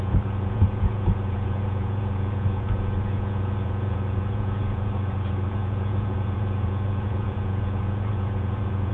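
A steady low hum with evenly spaced pitched lines, with four short soft knocks in the first second and a half.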